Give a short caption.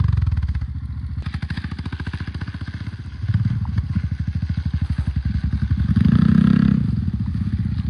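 Motorcycle engine labouring along a muddy trail, its revs rising and falling again and again.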